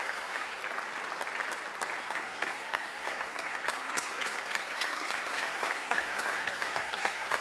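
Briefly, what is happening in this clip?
Audience applauding: steady, dense clapping that keeps on without a break.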